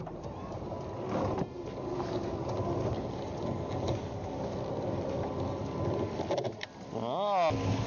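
Electric crab pot puller hauling the pot's rope up from the water, its motor running steadily over a low rumble. A short whine that rises then falls comes about seven seconds in.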